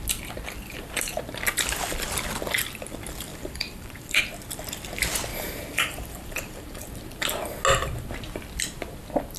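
A person eating: chewing and biting with short, sharp clicks and smacks scattered throughout, the loudest about four, six and eight seconds in.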